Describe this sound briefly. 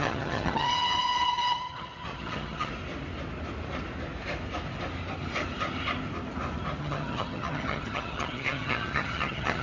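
Heritage train pulling away.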